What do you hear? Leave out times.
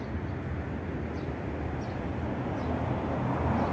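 Steady road traffic.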